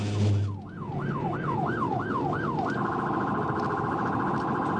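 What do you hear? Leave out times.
Police car siren on a patrol car in pursuit, heard from inside the car.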